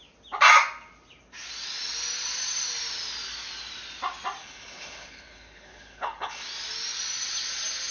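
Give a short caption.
Mother hen clucking in a short run of calls.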